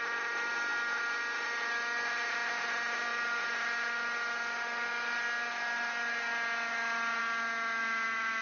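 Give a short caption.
Radio-controlled scale helicopter, a Thunder Tiger MD 530 body converted to a 'Little Bird' on JR Ergo mechanics, in flight: a steady, loud high whine of its motor and rotor with many overtones.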